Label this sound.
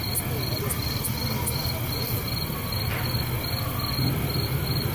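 insect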